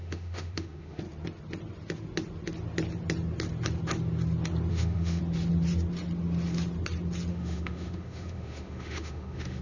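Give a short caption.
A metal palette knife cutting, pressing and scraping through thick, stiff paint that breaks into chunks on a hard surface.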